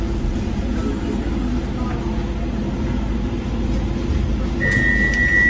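Low, steady rumble of a Docklands Light Railway train heard from inside the car. About four and a half seconds in, a steady high-pitched tone starts and holds.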